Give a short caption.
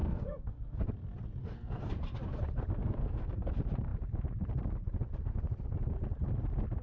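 Alpine mountain coaster sled running along its steel tube rails: a loud, continuous low rumble of the wheels with scattered clattering knocks. The rider's voice is heard at times.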